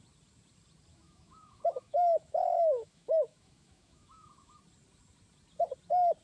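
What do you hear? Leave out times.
Spotted dove cooing.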